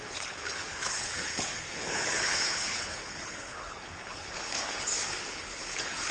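Ice hockey rink sounds: skate blades scraping the ice, with sharp clacks of sticks and puck, the loudest about a second in, followed by a swell of ice scraping.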